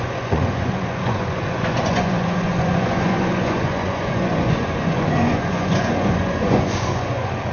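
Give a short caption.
Automated side-loading garbage truck working a curbside cart: its engine runs throughout, with air-brake hiss and several sharp knocks and clunks as the hydraulic arm grabs, lifts and tips the wheeled bin.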